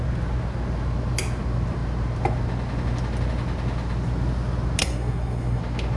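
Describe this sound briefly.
Light metallic clicks and taps of a VW bus carburetor's small parts and linkage being handled and fitted by hand, about ten scattered through, over a steady low hum.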